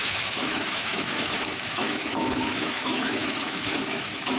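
Onion, ginger, garlic and chilli pastes sizzling steadily in hot oil as they are stirred, with a few clicks of the spatula against the pan about two and three seconds in.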